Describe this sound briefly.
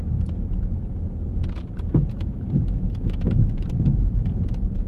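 Street traffic on a rainy day: cars running and passing as a steady low rumble, with scattered sharp clicks and knocks.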